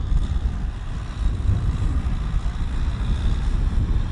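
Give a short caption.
A Kubota M6040SU tractor's diesel engine running hard as the tractor churns through deep, sticky mud, with wind buffeting the microphone.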